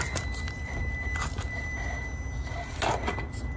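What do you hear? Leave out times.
Traxxas TRX-4M micro RC crawler creeping over rocks: a steady thin high whine from its motor and gears, with scrapes and a few sharp knocks of tyres and chassis against rock.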